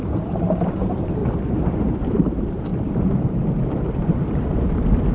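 A steady, low underwater rumble, with a few faint clicks.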